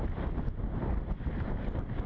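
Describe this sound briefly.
Wind buffeting a GoPro's microphone as a mountain bike rides fast down a dirt singletrack, with scattered knocks and rattles from the bike and tyres over bumps.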